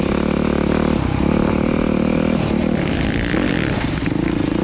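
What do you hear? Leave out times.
Several motocross dirt bikes running on the track at once, their engines revving up and down continuously.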